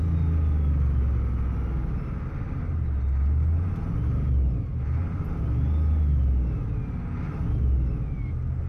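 Ford 7.3 IDI diesel with a new Borg Warner S257 SX-E turbo accelerating hard in second gear. The engine's low rumble swells and eases several times as the throttle goes on and off, and the turbo whistles in rising and falling sweeps over it.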